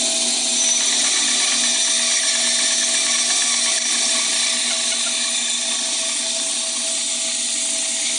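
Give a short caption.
Small benchtop wood band saw running steadily, its blade cutting a curve through a wooden board fed by hand.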